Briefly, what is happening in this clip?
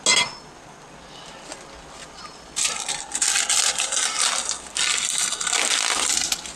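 Squid adobo simmering in a pan on a gas burner.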